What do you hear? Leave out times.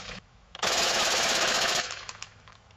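Stock 2000 Nerf Wildfire, a battery-powered fully automatic dart blaster, firing in repeated bursts: a very fast rattle of shots.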